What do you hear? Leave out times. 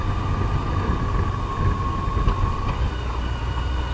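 Yamaha FJR1300 motorcycle's inline-four engine running steadily at road speed, with wind and road noise from riding. A thin steady whine sits above the low engine hum.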